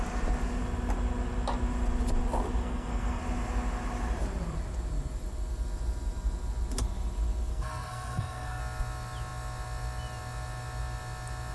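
Electric motor of a powered engine-hatch lift whining steadily as the cockpit floor hatch is raised over the engine compartment, its pitch sliding down about four and a half seconds in. A sharp click comes near seven seconds, then a steady, lower hum.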